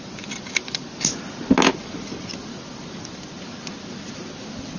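Hard plastic clicking as a plastic mounting bracket is fitted onto a small Aquael FAN MICRO Plus internal aquarium filter: a few light clicks about half a second in, one sharp click at about a second and a half, then a short scraping rattle.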